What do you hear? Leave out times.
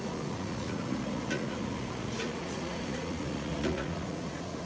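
Steady roar of an LPG gas burner under a large aluminium cooking pot.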